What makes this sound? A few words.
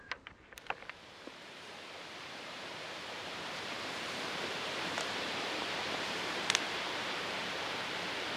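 rustling leaves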